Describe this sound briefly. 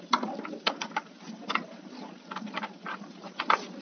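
Computer keyboard typing.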